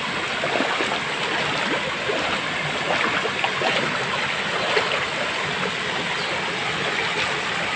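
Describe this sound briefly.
Shallow stream running steadily over rocks and spilling over a small weir, a constant rush of water.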